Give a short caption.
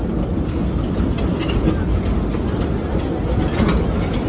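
Open passenger car of a narrow-gauge railroad rolling along the track: a steady low rumble from the wheels and car, with occasional sharp clacks.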